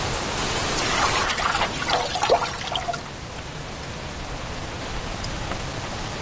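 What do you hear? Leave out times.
Water splashing and trickling as cut squid pieces are washed in water.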